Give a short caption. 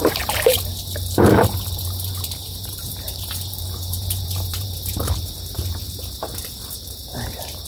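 Knocks and thumps of a person moving about on an inflatable stand-up paddleboard, handling gear, kneeling and getting to his feet.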